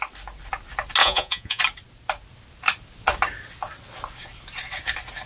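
A hex driver turning a small screw out of the plastic spur-gear cover of an RC truck: scattered light clicks and scrapes, the loudest about a second in.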